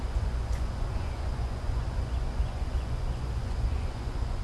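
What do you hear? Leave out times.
Steady low rumble of wind on the microphone by a pond.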